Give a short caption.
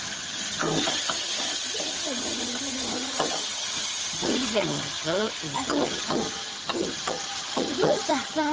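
Dry meat sizzling in a wok with a steady hiss, stirred and turned with a metal ladle, with a couple of sharp clinks of the ladle against the pan.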